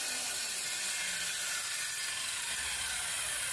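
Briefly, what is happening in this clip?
Handheld electric circular saw running and cutting along the edge of a wooden window sash, a steady loud whine mixed with the rasp of the blade through the wood.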